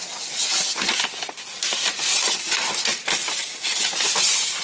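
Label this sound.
paper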